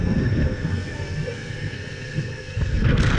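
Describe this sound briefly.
Scuba diver breathing through a regulator underwater.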